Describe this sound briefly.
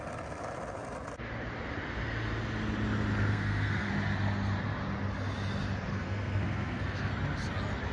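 Road traffic noise: a steady low engine hum over a wash of road noise.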